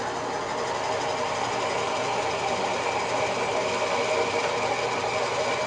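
Benchtop drill press running, its bit boring straight down into a block of wood: a steady motor hum under continuous cutting noise.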